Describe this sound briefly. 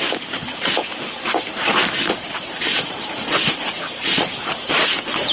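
Rustling and light knocking as a padded liner is pressed and fitted by hand into a bamboo pet bed frame.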